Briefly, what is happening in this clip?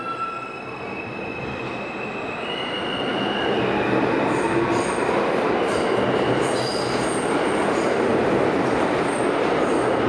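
R160A subway train pulling out of the station.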